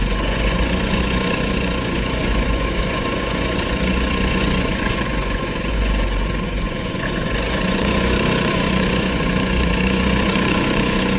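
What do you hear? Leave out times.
Racing kart's small single-cylinder engine running steadily at speed, heard from on board, its level swelling and dipping around the dirt oval.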